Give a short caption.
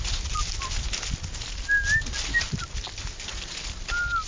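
Footsteps crunching through dry fallen leaves, with many short high chirps and one longer whistle-like note scattered among the steps.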